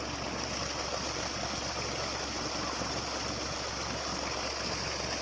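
Water gushing steadily out of a pipe outlet into a pond, a loud continuous rushing and churning, with a low steady hum underneath. The water is being moved from one pond into another.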